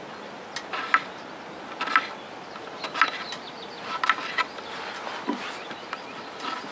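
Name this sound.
knife chopping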